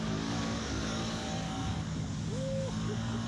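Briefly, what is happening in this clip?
ATV engine running hard at steady high revs.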